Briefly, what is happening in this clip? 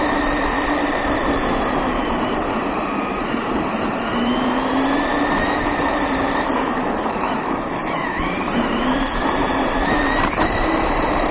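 Radio-controlled buggy running laps, recorded from a camera on the car itself.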